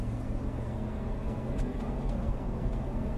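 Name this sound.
motor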